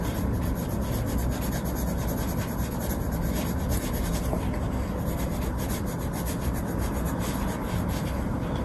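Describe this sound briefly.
Graphite pencil scratching across paper in many short, irregular sketching strokes, quiet, over a low rumble.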